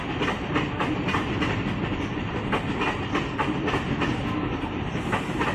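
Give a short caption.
Indian Railways MEMU passenger train running by, its wheels clicking over the rail joints in a steady clatter over the rumble of the coaches.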